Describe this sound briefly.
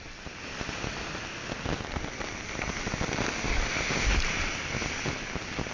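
Rushing river whitewater heard from a kayaker's camera as the kayak runs a rapid.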